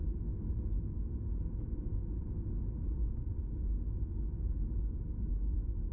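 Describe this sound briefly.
Boeing 737-800 engine and cabin noise heard from a window seat while taxiing: a steady low rumble from its CFM56-7B turbofans.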